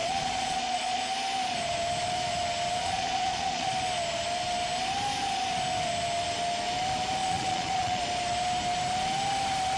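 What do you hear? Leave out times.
3-inch FPV quadcopter's four GEPRC GR1206 brushless motors and EMAX 3025 propellers whining steadily as it flies.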